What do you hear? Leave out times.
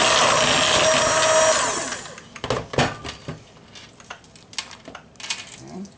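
Electric hand mixer running steadily with a whine, its beaters working thick cake batter as the flour mixture is blended in.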